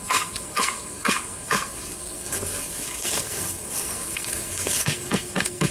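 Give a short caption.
Short-handled digging tool chopping into hard, dry earth.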